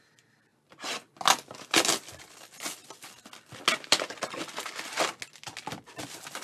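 Cellophane shrink wrap being torn off a trading-card box and crinkled in the hands: a quick run of irregular rips and crackles starting about half a second in.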